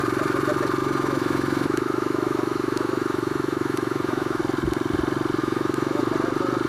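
A supermoto's single-cylinder engine running at low speed with a fine, even pulse, easing off a little about one and a half seconds in as the bike rolls slowly.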